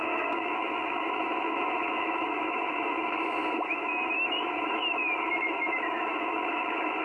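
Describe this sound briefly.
Ten-Tec Argosy HF transceiver's receiver audio on the 20-meter band: a steady narrow-band static hiss from its speaker.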